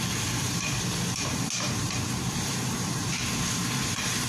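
Wooden spatula stirring sliced bottle gourd in a frying pan, with several sharp knocks of the spatula against the pan, the loudest about one and a half seconds in, over the steady sizzle of sautéing.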